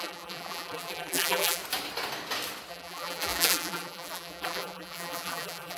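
Small plastic agar-agar powder sachet being handled and torn open, crinkling in a few short bursts.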